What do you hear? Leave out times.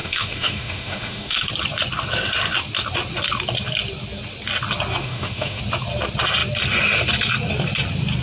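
A person chewing and biting a mouthful of rice and potato curry eaten by hand, with frequent irregular sharp clicks and mouth sounds.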